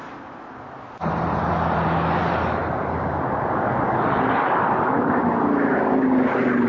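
Street traffic noise: a vehicle's engine and tyres, coming in abruptly about a second in and growing louder, with an engine note rising near the end before cutting off.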